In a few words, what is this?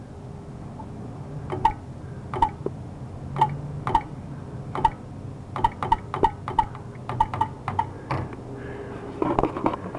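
clicking device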